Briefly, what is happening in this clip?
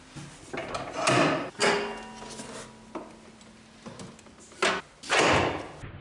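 Wooden and metal clunks as workbench-mounted power tools (a radial arm saw, a miter saw and a bench buffer on fold-down mounts) are handled and swung into place: about five sharp knocks with short rings, and lighter clatter between them.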